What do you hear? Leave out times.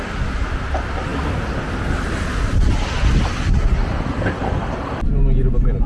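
Street ambience with wind buffeting the microphone and traffic noise.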